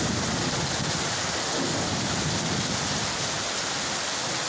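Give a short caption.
Heavy rain falling steadily onto trees, shrubs and ground: an even, dense hiss of rain.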